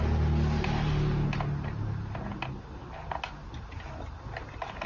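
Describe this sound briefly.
Light, scattered clicks and taps of small plastic miniature toy kitchen pieces being handled.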